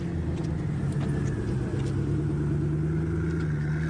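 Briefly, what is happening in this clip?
Koenigsegg Agera hypercar's twin-turbo V8 running steadily at low revs as the car pulls slowly away, a deep even engine note.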